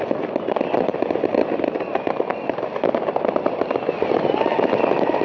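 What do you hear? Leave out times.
Many New Year's Eve fireworks and firecrackers going off at once, a constant rapid run of bangs and crackles with no pause.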